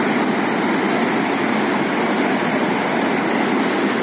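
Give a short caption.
River water rushing and churning over a rock shelf in white-water rapids: a loud, steady rush.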